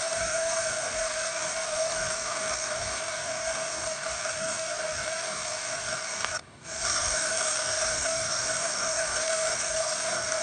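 Fidget spinner spinning on its ball bearing, giving a steady whirring hum that briefly cuts out a little past the middle.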